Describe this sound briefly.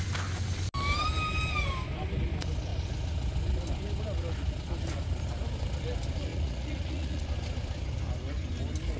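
Outdoor background noise: a steady low rumble with indistinct voices of a group talking in the background.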